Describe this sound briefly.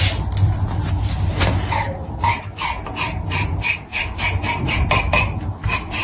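Chef's knife cutting rolled, floured noodle dough into thin strips on a wooden board.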